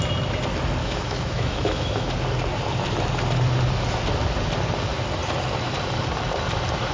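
Coconut vadas deep-frying in hot oil, a steady sizzling and crackling as the freshly dropped batter patties bubble.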